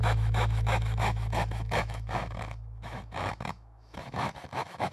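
Japanese-style pull saw cutting thin plywood by hand in quick, even strokes, about three or four a second, with a brief pause about three seconds in.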